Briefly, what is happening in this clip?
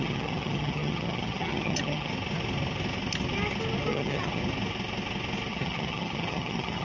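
A safari van's engine idling steadily under low, indistinct chatter of several passengers.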